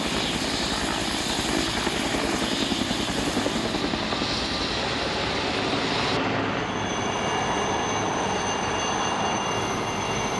Sound effects > Vehicles
1. I merged many helicopter sounds in a stereo soundfile. 2. I cloned the soundfile 2 times creating a left channel only and a right channel only channel. 3. I mixed the 3 soundfiles but I sliced them in different points and shuffled them. 4. I boosted a small high frequency range and an even smaller bass 55 Hz close by range. 5. I used a brickwall limiter.